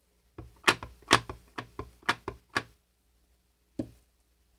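Clear acrylic stamping block tapped quickly and repeatedly onto an ink pad, about nine sharp knocks at roughly four a second, then one more knock as the block is pressed down onto the card.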